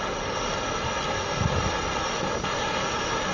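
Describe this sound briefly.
AFW Black Out fountain firework burning with a steady spark-spraying hiss.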